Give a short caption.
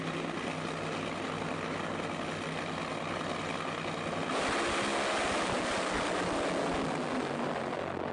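Two nitromethane-burning drag racing engines run steadily on the starting line.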